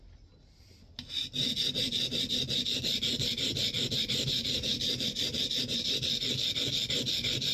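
Cambered steel scrub plane iron rubbed quickly back and forth on the coarse side of a Norton oilstone, an even scraping rhythm that starts about half a second in and stops abruptly near the end. The bevel is being honed until a wire edge forms.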